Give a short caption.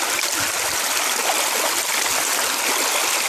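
Shallow stream rushing and babbling over stones and small rapids, a steady, even water sound.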